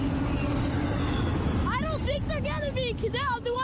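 CSX double-stack intermodal freight train passing close by: the steady rumble and rolling noise of its wheels on the rails. A high-pitched voice joins about halfway through.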